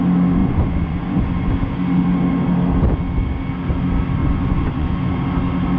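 Boat engine running steadily, heard from on board: a loud, even drone with a low hum. It cuts off abruptly near the end.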